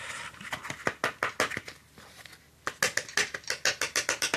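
Quick sharp taps and clicks as an old Master Marble cardboard box is knocked to free a glass marble stuck inside: a short run about a second in and a longer run near the end.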